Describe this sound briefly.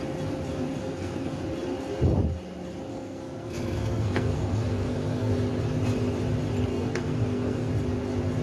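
Small drum coffee roaster running steadily, with scattered sharp pops of the beans in first crack and the scrape of the metal sample trier drawn out of the drum.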